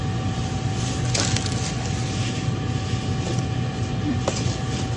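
Steady low hum of convenience-store ambience with a faint steady tone, broken by two light clicks, about a second in and again near the end, as plastic-wrapped cup noodle containers are handled.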